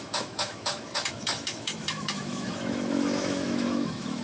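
Sharp regular knocks, about four a second, for the first two seconds, then an engine speeds up, runs for about two seconds and drops back about four seconds in.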